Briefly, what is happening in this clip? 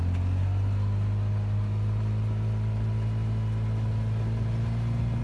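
Go-kart engine running steadily under way.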